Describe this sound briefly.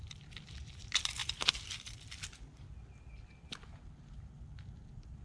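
Rustling, scraping handling noise in two spells of quick crackling bursts.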